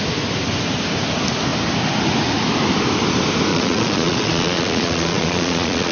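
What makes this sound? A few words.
river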